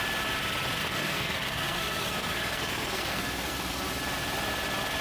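Helicopter turbine engine and rotor running steadily, heard from inside the cabin: an even rushing noise with a constant high whine.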